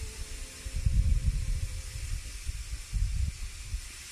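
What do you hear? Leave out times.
Compressed air hissing out of an air compressor's tank as it is bled down, tapering off as the tank nears empty.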